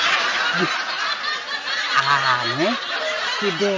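A man laughing close to the microphone: breathy snickering at first, then drawn-out voiced laughter rising and falling in pitch from about halfway through.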